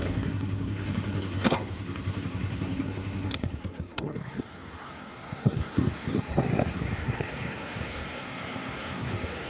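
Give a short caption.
Polaris 500 ATV engine on Tatou 4S tracks, running hard under load through deep snow, its pitch rising and falling.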